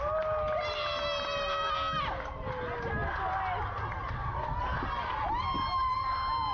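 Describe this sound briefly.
Children cheering and shouting in long, held yells, several voices overlapping, with scattered claps.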